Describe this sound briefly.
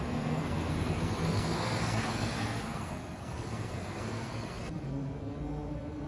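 Bus and car traffic under a concrete deck: a double-decker city bus's engine running as it pulls through and away.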